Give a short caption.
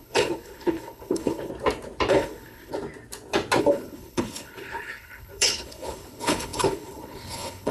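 Irregular clicks, knocks and light scrapes of a full-height Tandon floppy drive being worked loose and slid out of an IBM 5150's drive bay by hand, the drive catching on a jumper pack on the board.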